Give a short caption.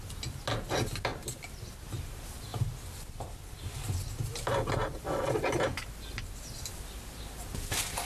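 Hand tools clinking and knocking against the Rover P5B's gear lever mounting as it is worked loose.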